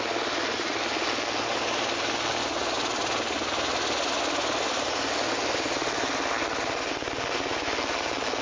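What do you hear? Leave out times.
Large helicopter flying low overhead: steady rotor and turbine noise, growing a little louder as it comes closer.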